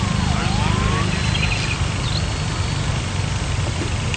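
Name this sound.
bird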